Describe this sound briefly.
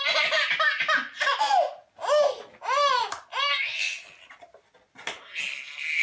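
A toddler laughing in several high-pitched bursts, each a run of quick rising-and-falling squeals and giggles, with short pauses between them.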